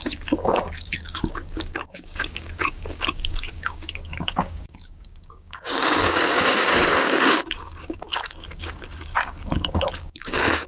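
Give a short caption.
Close-miked chewing and crunching of Korean bunsik food, with many quick wet mouth clicks.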